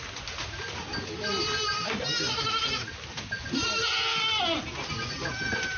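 Goats bleating: several wavering calls from the herd, the loudest a little past halfway through.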